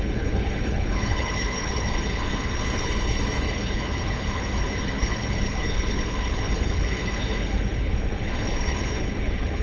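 C set double-deck electric train running, heard from inside the carriage: a steady low rumble, with high-pitched wheel squeal against the rails that sets in about a second in, holds for several seconds, fades, and comes back briefly near the end.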